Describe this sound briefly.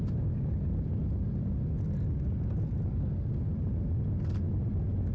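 Loud, steady low rumble of engine and airflow noise inside the cabin of a Boeing 777-300ER on its landing approach, with a few brief clicks.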